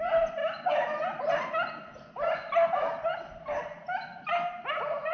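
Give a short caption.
A pack of rabbit-hunting dogs baying, many voices overlapping.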